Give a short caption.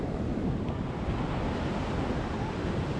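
Ocean surf breaking and washing up a sandy beach, with wind buffeting the microphone.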